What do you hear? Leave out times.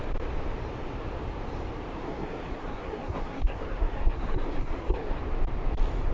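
Wind buffeting the microphone in uneven gusts, over the steady wash of ocean surf.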